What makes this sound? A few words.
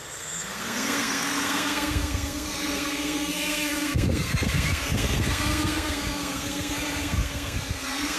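quadcopter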